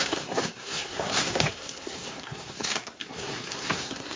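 A bag being rummaged through and handled, with irregular rustling and crinkling throughout.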